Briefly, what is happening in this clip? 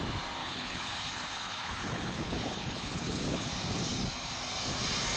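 Airbus A320 jet airliner on final approach, its engines growing steadily louder as it closes in.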